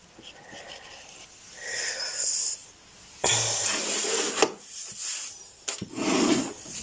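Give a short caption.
A person's breathing close to the microphone, in several breathy bursts with soft rubbing and handling noises between them.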